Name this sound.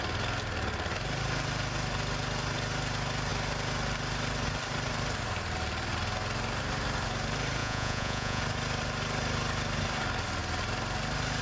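pressure washer engine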